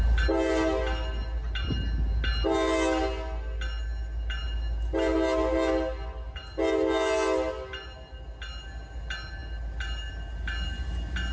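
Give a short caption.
Diesel freight train passing close by.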